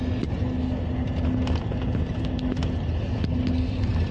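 Coach engine and road noise heard from inside the moving bus: a steady low rumble with a constant hum, and a few sharp clicks scattered through.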